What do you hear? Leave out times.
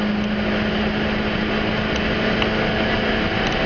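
Suzuki Swift Sport's 1.6-litre four-cylinder engine running hard at high revs, heard inside the stripped-out cabin over road and wind noise. Its pitch climbs slowly as the car accelerates.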